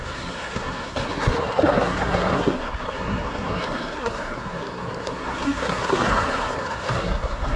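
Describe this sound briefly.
Water lapping and washing in slow swells.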